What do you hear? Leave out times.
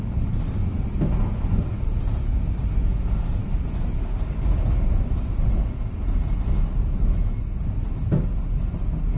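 Moderus Beta MF15 AC tram running along the track: a steady low rumble of wheels and running gear, with a few separate clicks from the wheels over the rails.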